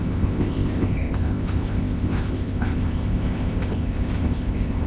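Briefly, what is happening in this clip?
Passenger railcar rolling along the track: a steady low rumble of wheels on rail with faint scattered clicks and rattles.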